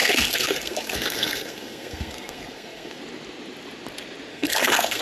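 Splashing in shallow river water as a netted fish is handled and let go: a burst of splashes over the first second and a half, then one short, louder splash near the end, over the steady sound of the flowing stream.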